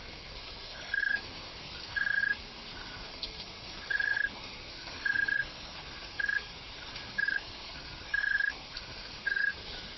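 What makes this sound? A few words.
animal call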